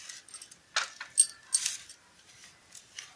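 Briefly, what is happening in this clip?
Fingers mixing crumbly flour for samosa dough in a stainless steel plate.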